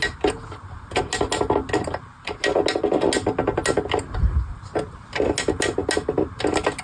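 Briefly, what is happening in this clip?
Clockwork of a 1901 Waterbury wind-up alarm clock clicking as a key on its back is turned by hand: bursts of rapid clicks with short pauses between them.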